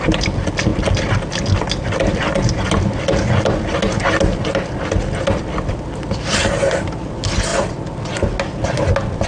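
A silicone spatula stirring thin, runny batter in a stainless steel bowl: wet sloshing and squelching, with frequent irregular light knocks and scrapes of the spatula against the metal sides.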